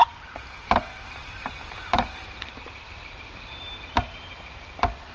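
Sharp, loud turkey clucks and yelps: a quick run of notes right at the start, then single clucks spaced a second or two apart.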